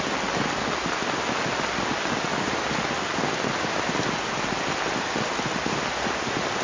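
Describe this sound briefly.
Heavy rain pouring down steadily in a windy downpour.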